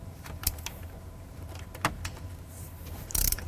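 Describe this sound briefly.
Hand ratchet with a 13 mm socket clicking in short, irregular runs as the shifter's hold-down bolts are backed out of the T5 transmission, with metal tools and bolts clinking now and then.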